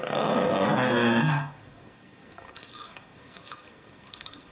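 A man's long, breathy, reluctant groan. It is followed by faint, crisp crunches as he bites into and chews a dry, tough dried chili pepper.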